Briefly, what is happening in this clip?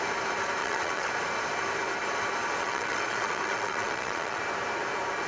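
Steady aircraft engine drone, an unchanging rush of noise with a faint hum of steady tones running through it.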